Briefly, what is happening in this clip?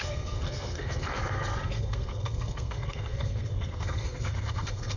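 Knife blade scraping and cutting at a small lizard held in the hand, soft scratchy strokes over a steady low background rumble.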